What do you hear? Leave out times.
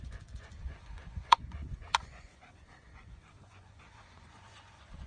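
Alaskan malamute panting over a low rumble.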